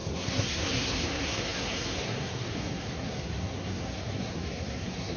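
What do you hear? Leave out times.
Hot oil sizzling in a large kadai as marinated chicken deep-fries.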